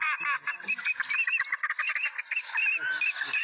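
Dense, continuous chorus of many overlapping animal calls at a marsh: rapid, repeated short chirping notes, several a second, with no pause.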